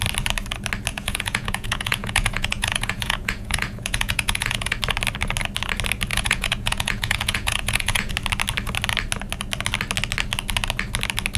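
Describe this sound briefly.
Fast, steady typing on a Z60 Evolve custom mechanical keyboard with lubed and filmed Banana Split linear switches, an FR4 plate, GMK WoB keycaps and the included case foam: a dense stream of keystroke clacks with a few brief pauses.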